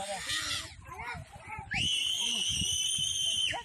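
A high-pitched human scream held at one steady pitch for nearly two seconds, starting about halfway in and cutting off just before the end, after a moment of voices talking.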